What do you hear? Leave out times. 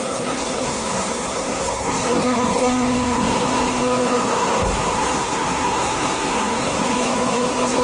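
Kangsaisi rotary screw air compressor running loaded: a steady machine drone with a constant whine, building air pressure.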